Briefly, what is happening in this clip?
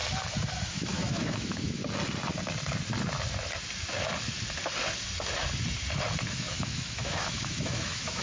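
Small shellfish in their shells being stir-fried with a spatula in a frying pan: the shells clatter and scrape against the pan in quick, irregular clicks over a steady sizzle, with a low rumble underneath.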